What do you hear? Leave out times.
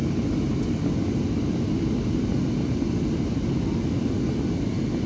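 Steady cabin noise inside a Boeing 737-700 on its landing approach: a dense, low rush of airflow and CFM56 engine drone, with a faint steady whine above it.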